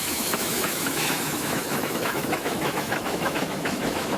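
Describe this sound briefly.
Steam locomotive running along the track, with steam hissing and the wheels clicking over the rail joints.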